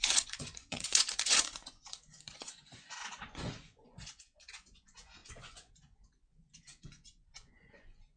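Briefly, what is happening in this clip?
Foil trading-card pack wrappers crinkling and trading cards being handled, heard as short, irregular crackles and rustles.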